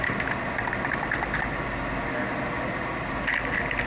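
Computer keyboard typing: two short runs of key clicks with a pause of about two seconds between them.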